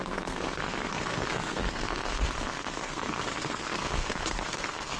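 Steady rain pattering, thick with many quick sharp drop ticks close by, with a brief low rumble about two seconds in.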